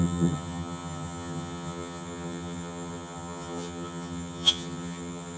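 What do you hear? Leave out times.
Steady high-pitched trilling of crickets.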